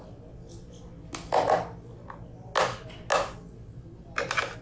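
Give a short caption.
Sharp, irregular knocks, some in quick pairs, as a mixer-grinder jar is tapped against the rim of a pot to shake out thick almond paste.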